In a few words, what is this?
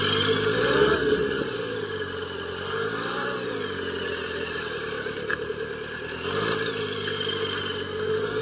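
motorcycle engine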